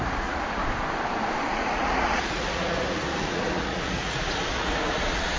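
Outdoor ambience of distant road traffic: a steady noisy rumble that changes character about two seconds in.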